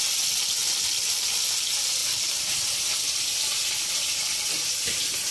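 Fish pieces sizzling steadily as they shallow-fry in hot oil in a steel kadai.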